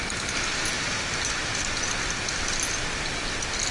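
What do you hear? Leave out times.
A climber moving in a rock crack, heard close on a body-worn camera.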